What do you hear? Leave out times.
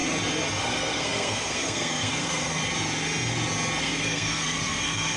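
Corded electric rotary polisher running steadily, its wool buffing pad spinning against a plastic headlight lens to restore it, with a steady whine.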